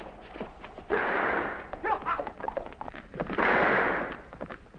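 Two loud gunshots about two and a half seconds apart, over the rapid hoofbeats of galloping horses.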